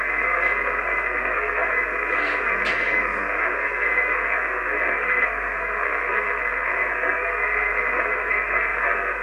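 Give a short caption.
Steady hiss of HF band noise from an Icom IC-751 transceiver's speaker, tuned to 6516 kHz single sideband with no station transmitting, plus a faint steady whistle in the hiss.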